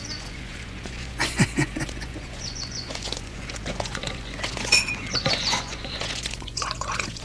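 Small birds chirping in short runs of three or four quick high notes, several times, with a few sharp knocks; the loudest knock comes about four and a half seconds in.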